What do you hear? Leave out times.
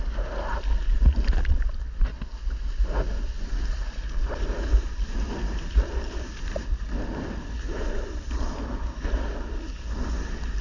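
Sea water splashing and rushing around a surfboard as it is paddled and ridden through waves, with a heavy low rumble of water and wind on the camera's microphone.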